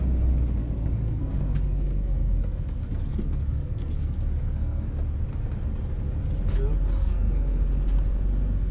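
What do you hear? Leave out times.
Motorhome engine idling while stopped.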